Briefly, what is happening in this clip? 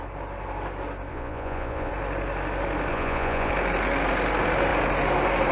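T-40 tractor's air-cooled four-cylinder diesel engine running under load as it pulls a rotary mower through tall grass. It grows steadily louder as the tractor draws near.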